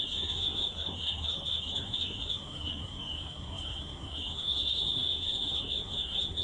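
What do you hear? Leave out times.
Autumn insects singing in a continuous high, rapidly pulsing trill.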